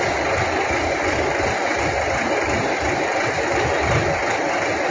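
Hydra mobile crane's diesel engine running steadily.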